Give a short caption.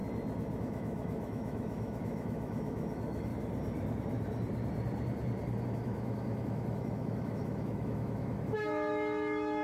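WDS6 diesel shunting locomotive running steadily along the track, with its engine drone and rail noise.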